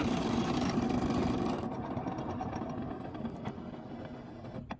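Fishing boat's engine running, dying away steadily as the boat slows and coasts on calm water. A single sharp click about four and a half seconds in.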